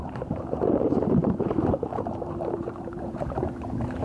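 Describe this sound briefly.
Wet slime squished and squelched by hand close to the microphone, in irregular strokes.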